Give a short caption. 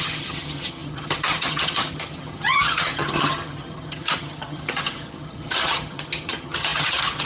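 Irregular clicks, taps and plastic rustling as a bag of breadcrumbs and containers are handled on a kitchen counter.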